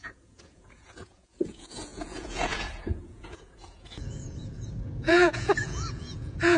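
Light scraping and clicking, then, after a cut, a small dog's short high yelps, each rising and falling in pitch, in two quick bursts.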